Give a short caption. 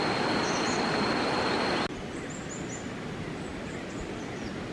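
Outdoor nature ambience: a steady rushing hiss with a continuous high, even whine and a few faint high chirps.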